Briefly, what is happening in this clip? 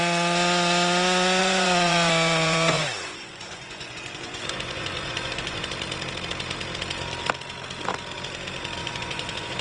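Stihl 362 two-stroke gas chainsaw.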